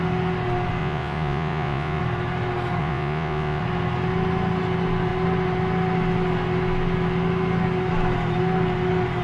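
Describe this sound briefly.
McCormick G135 Max tractor engine running steadily under load while pulling a plough, heard from inside the cab, with a constant droning pitch.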